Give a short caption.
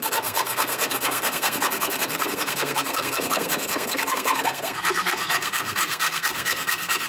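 A tool scraping across wood in quick, even, repeated strokes, stopping briefly a few times.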